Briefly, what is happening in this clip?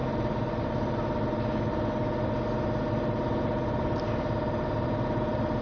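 A steady engine-like hum runs throughout with a few held tones.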